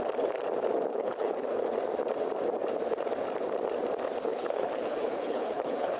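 Steady rush of wind and road noise picked up by a bicycle-mounted camera while riding, with tyre hiss on damp pavement.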